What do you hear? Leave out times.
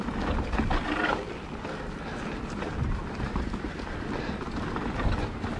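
E-mountain bike riding down a rocky trail: tyres rumbling over rocks, with scattered sharp knocks and rattles, and wind buffeting the microphone.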